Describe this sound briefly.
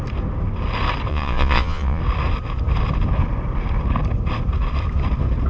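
Wind buffeting the camera microphone on a small boat, heard as a steady low rumble with water noise.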